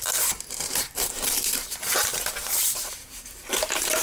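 Hands opening a corrugated cardboard mailer box: irregular scraping, tearing and crinkling of cardboard and paper as the lid is pried up and pulled open.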